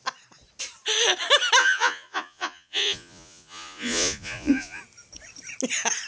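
Hearty human laughter in several bursts, with breathy gasps between them.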